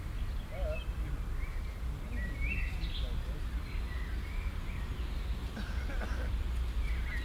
cologne, stadtgarten, frisbeespiel auf wiese
stereofeldaufnahmen im mai 08 - mittags
project: klang raum garten/ sound in public spaces - in & outdoor nearfield recordings